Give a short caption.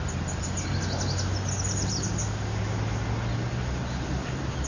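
Outdoor ambience: short bursts of rapid, high-pitched chirping trills from small wildlife come several times over a steady low hum.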